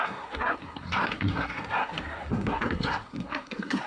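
A dog whining in short pitched cries, over irregular knocks and clanks as a heavy steel propane tank is handled between the boat and the dock.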